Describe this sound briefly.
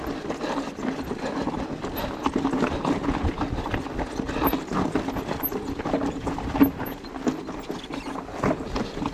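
Specialized Turbo Levo electric mountain bike rolling down loose rocky scree: tyres crunching over stones while the bike rattles and knocks with many irregular clicks.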